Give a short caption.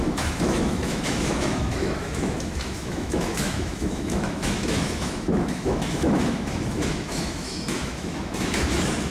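Boxing gloves thudding in irregular runs of punches on pads and bodies, with shuffling footwork on the ring canvas, over a steady low rumble of gym noise.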